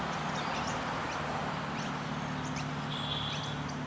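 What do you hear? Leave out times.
Lakeside outdoor ambience.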